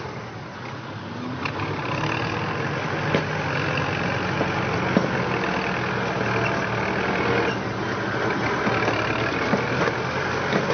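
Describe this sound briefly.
Dump truck engine running steadily.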